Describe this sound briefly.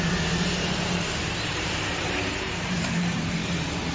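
Road traffic.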